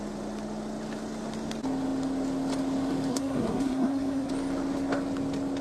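Motor engine running steadily at idle, its pitch stepping up slightly about two seconds in and then holding.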